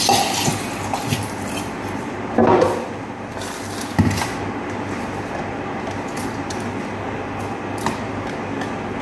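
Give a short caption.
Kitchen handling sounds.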